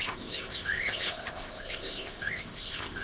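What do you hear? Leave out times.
A cage of budgerigars chattering: continuous quick chirps and warbles.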